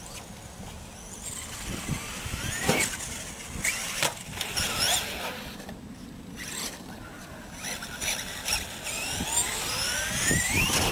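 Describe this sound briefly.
Brushless electric motor of a Traxxas E-Revo RC monster truck whining, rising and falling in pitch as it speeds up and slows, with a few sharp knocks.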